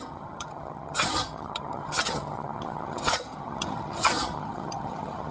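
Knife spine struck down a ferro rod (fire steel) to throw sparks into kindling in a wood stove's firebox: five short scrapes about a second apart.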